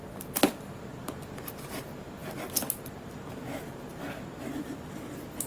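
Scissors snipping at a parcel's packaging: one sharp snip about half a second in, then lighter scattered snips and faint rustling.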